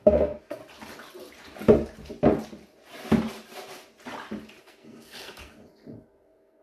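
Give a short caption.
Clear plastic fridge containers being washed by hand in a sink of soapy water: irregular splashing and sloshing.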